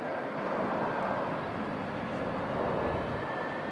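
Embraer KC-390's twin IAE V2500 turbofan engines as the jet flies past in a banking turn. It is a steady jet roar with a faint high whine that edges slightly up in pitch.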